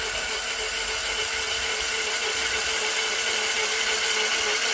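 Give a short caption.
Electric walk-behind cultivator driven through a frequency inverter, its motor giving a steady whine while the tines churn soil.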